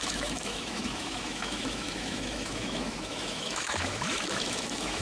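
Water trickling and dribbling, with one sharp impact about four seconds in that is the loudest sound, and a faint tick earlier.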